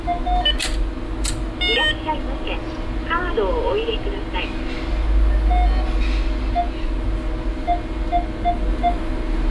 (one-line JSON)
{"title": "yokohama, post office", "date": "2011-07-01 12:34:00", "description": "At the yokohamamimato post office. General atmosphere and the sound of two banking machines.\ninternational city scapes - topographic field recordings and social ambiences", "latitude": "35.45", "longitude": "139.64", "timezone": "Asia/Tokyo"}